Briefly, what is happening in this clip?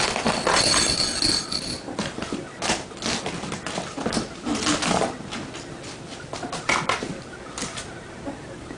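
Ferrets scrambling in and around a ribbed plastic play tunnel, which rustles and crinkles under them, along with scrabbling claws and light knocks.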